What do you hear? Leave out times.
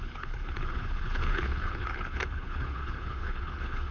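Riding a motorcycle on a wet road in rain: wind buffeting a helmet-mounted microphone, with a steady hiss of tyres and spray on the wet tarmac.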